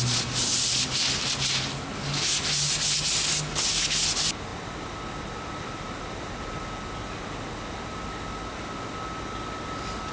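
A cloth wiping down a metal bicycle frame in a series of rubbing strokes, cleaning off contaminants before painting. The strokes stop abruptly about four and a half seconds in, leaving quiet room tone with a faint steady high hum.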